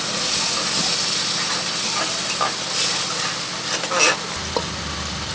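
Curry sizzling steadily in an aluminium pressure-cooker pot while a spoon stirs it, with a few clicks and scrapes of the spoon against the pot, the loudest knock about four seconds in.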